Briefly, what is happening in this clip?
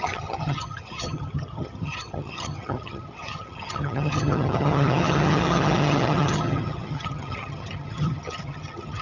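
Sea water lapping against shoreline rocks.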